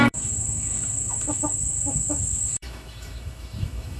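A chicken clucking: a quick run of about five short calls over a steady high hiss. After a sudden cut, quieter outdoor background noise follows.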